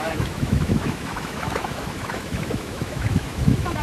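Shallow stream water sloshing and splashing as people wade through it and grope in it with their hands, with wind buffeting the microphone.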